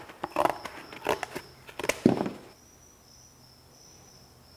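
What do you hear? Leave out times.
Scissors cutting through a stiff card template.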